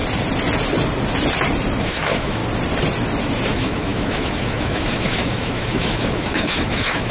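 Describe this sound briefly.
Plastic stretch wrap and bubble wrap crinkling and tearing as a box cutter slices through them on a cardboard parcel.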